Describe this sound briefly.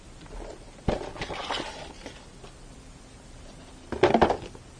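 Hands handling a plastic football visor and its packaging.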